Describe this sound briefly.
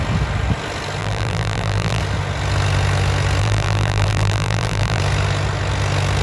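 Diesel tractor engine running steadily under load as it drives a rotary superseeder through paddy stubble.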